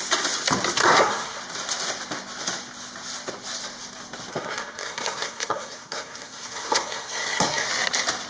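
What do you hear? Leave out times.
Foam RC-plane airframe parts being handled and set down on a table: rubbing, rustling and irregular clicks and knocks.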